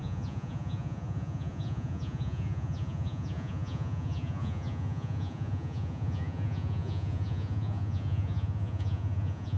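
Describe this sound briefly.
Steady low hum, with many short high chirps scattered throughout.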